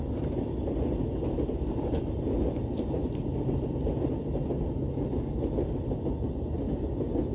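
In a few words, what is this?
rumble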